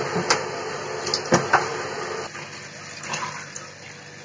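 Kitchen tap running into an enamel pot of boiled pasta as it is rinsed and stirred, with a few light clicks. The water stops about halfway through, leaving a few faint knocks.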